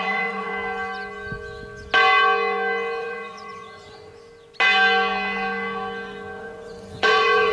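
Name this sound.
church bell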